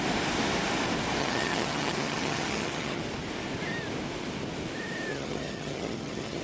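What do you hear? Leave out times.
Surf breaking and washing up onto a sandy beach: a steady rushing wash of water.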